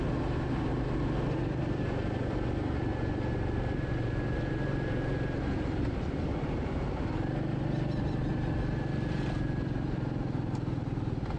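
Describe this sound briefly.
Royal Enfield Meteor 350's 349 cc single-cylinder engine and exhaust running steadily as the motorcycle cruises.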